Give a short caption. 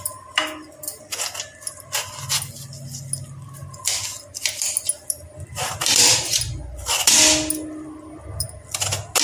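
Knife slicing a peeled Mangalore cucumber half into wedges on a steel plate: irregular clicks and scrapes as the blade goes through the flesh and strikes the plate.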